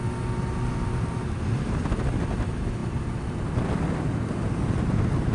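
Yamaha R6 sport bike's inline-four engine running at road speed, with wind rushing over the microphone in a steady drone.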